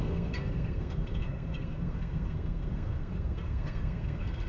afsluitdijk: parking - the city, the country & me: vibrating fence
stormy weather, vibrating fence
the city, the country & me: july 30, 2015